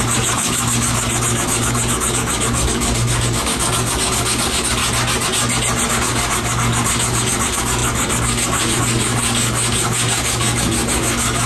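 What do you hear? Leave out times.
Sandpaper on a hard hand sanding block rubbed in quick back-and-forth strokes over cured metal glaze putty on a primered motorcycle fuel tank, knocking down the high spots over a small dent so only the low stays filled.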